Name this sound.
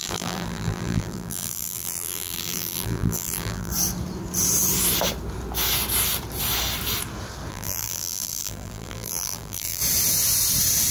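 spray can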